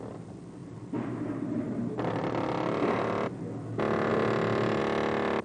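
A handheld power tool's motor buzzing in two bursts of about a second and a half each, with a short break between them.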